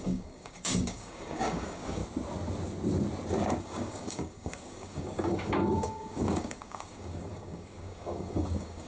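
Dried shirts being pulled out of a condenser tumble dryer's drum: irregular fabric rustling and handling knocks, with a sharp click about half a second in and two more clicks near the end.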